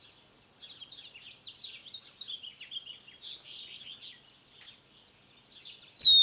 Soundscapes > Nature
Birds at Feeder Montrose Colorado
Recording of birds flying around backyard feeder. Sounds of wings flapping, seeds being eaten, occasional bees. Much chirping. Zoom H4nPro
birds, nature, feeding, birdsong, field-recording, spring